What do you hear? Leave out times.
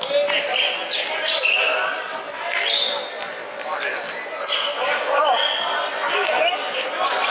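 Basketball game in a large indoor hall: a ball bouncing on the hardwood court again and again, with players' and spectators' voices calling out and echoing.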